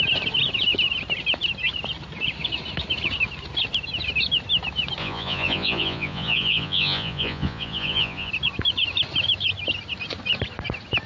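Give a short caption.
A flock of day-old chicks peeping continuously, many short high cheeps overlapping.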